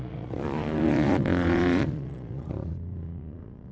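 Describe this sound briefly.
Sport ATV engine revving up and down in quick rises and falls of pitch.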